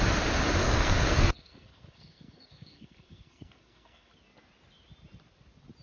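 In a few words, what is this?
rushing water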